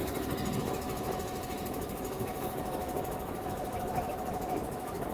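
SeaLegs amphibious boat's motor running steadily, a constant rumble with a steady higher hum over it.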